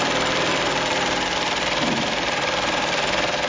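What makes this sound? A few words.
sewing machine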